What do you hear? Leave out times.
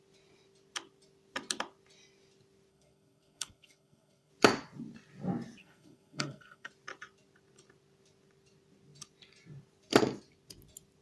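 Irregular light clicks and taps from handling the laptop's plastic bottom cover.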